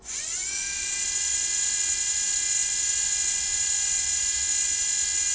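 A high-pitched whine glides up in pitch about half a second in, then holds steady, over a low steady rumble.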